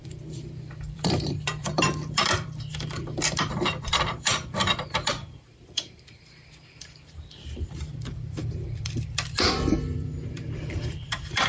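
Steel locking C-clamp pliers being handled and set on the generator's sheet-metal panel: a run of metal clicks and clanks, a brief silent gap midway, then two sharp snaps, the louder one about nine and a half seconds in, as the clamp is closed and locked. A faint steady low hum lies under it.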